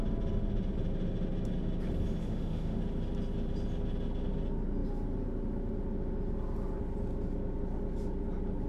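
Diesel engine of a Mercedes-Benz O 530 G Citaro articulated bus, its revs falling away right at the start and then running at a steady speed.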